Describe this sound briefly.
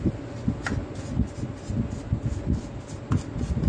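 Wire brush scrubbing the plastic housing halves of a Makita DDF446 cordless drill: an irregular, continuous scratchy rubbing, with a steady faint hum underneath.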